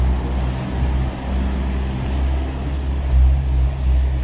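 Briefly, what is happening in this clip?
A car passing close on the street.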